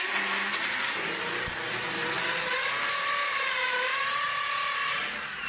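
Power drill running steadily for about six seconds, its motor whine sagging slightly in pitch a little after the middle as it bears down, then stopping near the end.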